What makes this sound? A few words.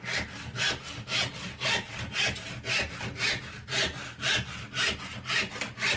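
handsaw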